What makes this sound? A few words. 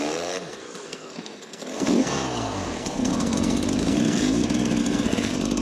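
motorcycle engine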